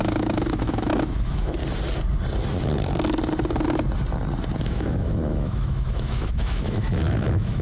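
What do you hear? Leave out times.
Hand fart noises.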